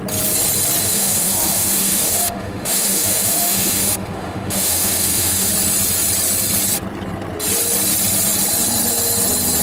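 Flat lap grinder grinding on its wet spinning disc, a steady gritty hiss that starts just after the beginning and breaks off briefly three times as contact is lifted.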